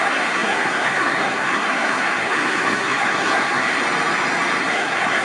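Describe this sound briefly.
Propane torch burning with a steady hiss.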